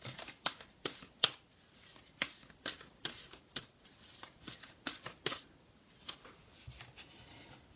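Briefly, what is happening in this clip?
Deck of tarot cards shuffled by hand.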